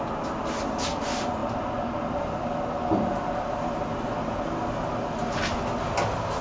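SMW inclined elevator cab travelling along its inclined track: a steady mechanical hum with light clicks and rattles, and a single knock about three seconds in.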